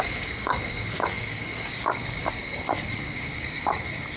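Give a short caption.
Broody hen shifting on her eggs in a straw nest.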